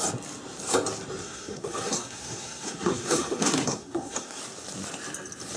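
New parking brake cable being pushed and bent around the exhaust and heat shield under a car: irregular scraping and rubbing against the metal, with several sharp knocks.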